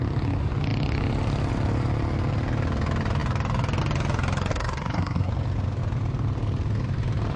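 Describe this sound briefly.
Go-kart engines running, a steady low drone with the engine note rising and falling several times as the karts speed up and slow down.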